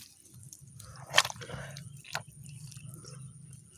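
Wet mud squelching and crunching as a hand digs into a muddy hole in a rice-field bank, with scattered small crackles and one sharp crunch about one and a half seconds in.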